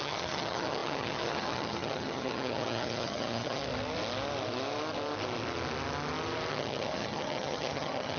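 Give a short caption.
Several economy compact demolition-derby cars' engines revving hard and dropping back, many overlapping and rising and falling in pitch without a break, as the cars spin their wheels and push against each other.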